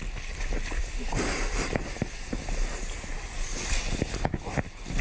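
Seawater rushing and splashing around a surfer going for a wave, with heavy wind rumble on the camera microphone; it cuts off abruptly near the end.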